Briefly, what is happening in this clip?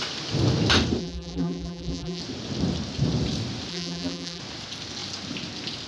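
Steady rain falling.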